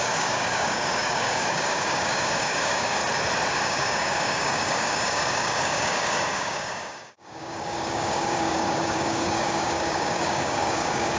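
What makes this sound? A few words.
jet engine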